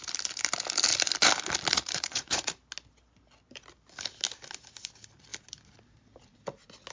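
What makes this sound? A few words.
card pack wrapper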